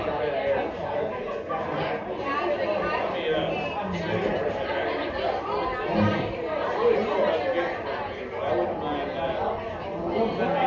A normal dollar slice night at the liberty street tavern